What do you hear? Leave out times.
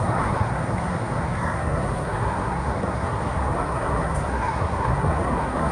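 Steady roar of distant road traffic, with a few faint short bird calls now and then.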